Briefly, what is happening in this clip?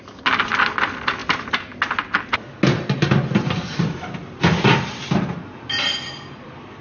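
A paper bag of almonds rustling and the almonds rattling as they are poured and spread on a parchment-lined baking tray.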